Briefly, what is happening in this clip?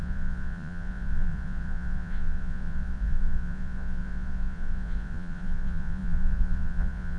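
Steady low rumble of a tug's diesel engines running in heavy seas, rising and falling in loudness.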